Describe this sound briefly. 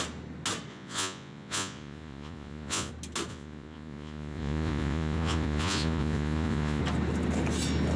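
Hand work on a sheet-metal duct access panel.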